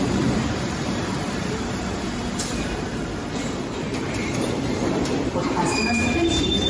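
London Underground Bakerloo line 1972 Stock train running along the platform and slowing, a steady low rumble of wheels and motors. Near the end high-pitched squeals come in as it brakes to a stop.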